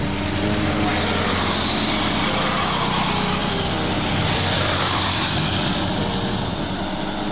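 A vehicle engine running steadily while travelling at road speed, under road and wind rush that swells twice, about one and a half seconds in and again about four and a half seconds in.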